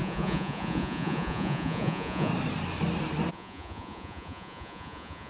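Alstom Citadis X05 light rail tram running past, a loud rumble with a low steady hum, which cuts off abruptly about three seconds in, leaving a quieter steady background.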